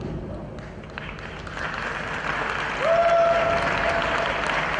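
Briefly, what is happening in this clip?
Arena crowd applauding.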